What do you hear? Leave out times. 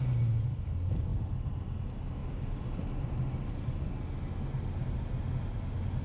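Volvo 240's turbocharged 2.3-litre B230FK four-cylinder heard from inside the cabin.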